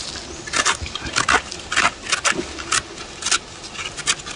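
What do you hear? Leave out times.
Knife cutting and scraping a firm king bolete (porcini).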